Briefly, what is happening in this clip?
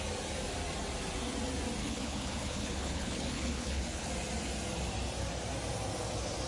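Steady, loud hiss of a pink-noise test tone from a home theater's front right speaker, played by the AV receiver while its equaliser is adjusted band by band.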